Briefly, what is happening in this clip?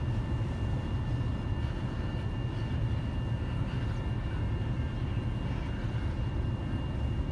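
Freight train cars rolling past a level crossing, heard from inside a car: a steady low rumble of wheels on rail.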